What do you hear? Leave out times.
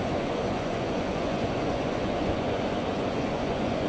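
Motor-driven drill chuck spinning a steel bolt while a flat file is held against its threaded end to shorten it.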